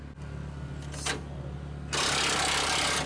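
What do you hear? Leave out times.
Pneumatic impact wrench hammering in two bursts.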